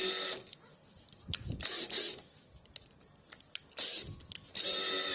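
Power drill-driver driving a screw into the edge of a composite panel. The motor whine stops under half a second in, gives a few short bursts, then runs steadily again for about two seconds and ends in short spurts.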